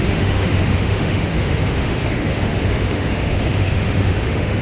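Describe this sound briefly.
Steady rushing wind noise on the microphone of a slowly rolling electric bike on a packed-dirt trail, with some rustling.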